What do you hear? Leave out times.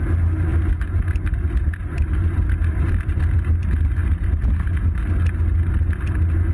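Steady, loud rumble of wind buffeting and road vibration picked up by a GoPro Hero 2 on a bicycle's seat post while the bike rolls along the road.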